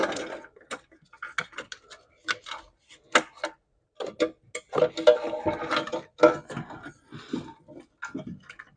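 Irregular clicks, knocks and rustling of plastic and metal parts as gloved hands work the battery tray loose in a Fiat 500's engine bay. The knocking is busiest near the start and again about five seconds in.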